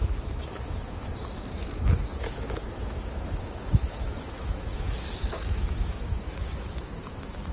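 Night insects calling in a steady, high-pitched, continuous chorus, with a few faint handling bumps.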